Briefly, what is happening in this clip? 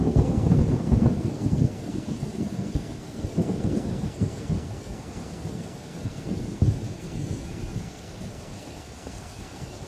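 Thunder over steady rain.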